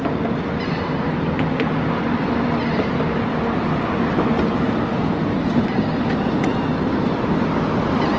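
Steady rumble of road traffic crossing the nearby concrete bridges, with a few light clicks over it.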